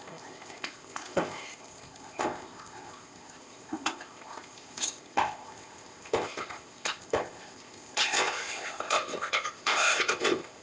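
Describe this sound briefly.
A metal spatula knocks and scrapes against an aluminium kadai while a curry is stirred, over a low simmering sizzle.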